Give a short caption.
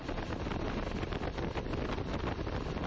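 Steady wind rush buffeting the microphone of a motorcycle riding at road speed, heaviest in the low end and unbroken throughout.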